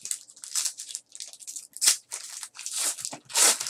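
A foil trading-card pack wrapper being torn open and crinkled by hand: a run of short crackling rips, loudest about two seconds in and again near the end.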